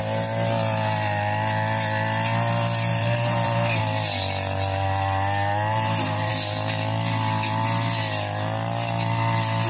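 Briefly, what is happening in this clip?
Backpack brush cutter's engine running at high revs throughout.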